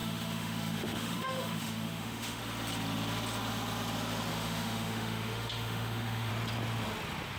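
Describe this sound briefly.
JCB 8016 CTS mini excavator's small diesel engine running steadily.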